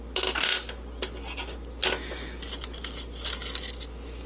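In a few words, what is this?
pencil on paper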